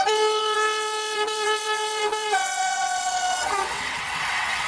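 Electric locomotive's horn: two short blasts, then a long blast of about three and a half seconds, two notes sounding together before the lower one stops for the last second. Then the steady rolling noise of the passenger coaches passing close by.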